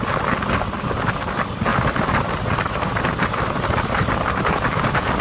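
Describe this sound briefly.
Motorboat underway: wind buffeting the phone's microphone over the rush of the engine and water, a steady rough noise without a break.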